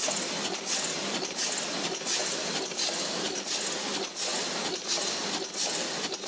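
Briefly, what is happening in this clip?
Automatic paper bucket forming machine running at production speed.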